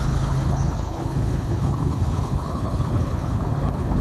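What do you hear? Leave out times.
Steady low vehicle rumble, with no distinct knocks or tones.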